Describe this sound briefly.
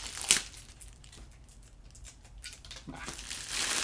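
Plastic bubble wrap crinkling and rustling as a wooden Go bowl is unwrapped and lifted from its box.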